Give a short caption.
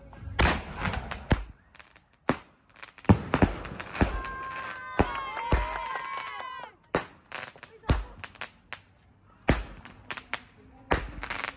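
A multi-shot consumer firework cake firing.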